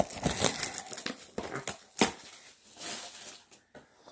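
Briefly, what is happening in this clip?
Plastic trading-card wrapping being torn open and crinkled by hand: a run of irregular crackles and rips.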